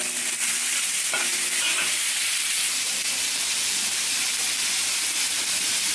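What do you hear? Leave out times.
Chicken wings and vegetables sizzling in a hot wok while a metal spatula stirs and scrapes them, clacking against the pan.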